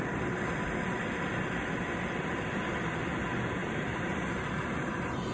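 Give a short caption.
Handheld gas torch burning with a steady hiss of flame, heating a seized rear wiper-arm collar so it expands and loosens.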